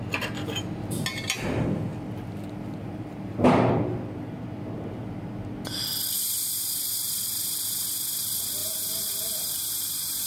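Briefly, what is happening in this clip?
A 2000 W handheld laser welder running a seam weld on steel plate.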